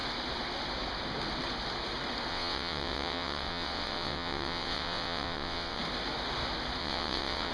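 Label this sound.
swimmers splashing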